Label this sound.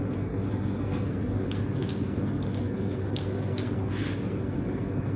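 leaves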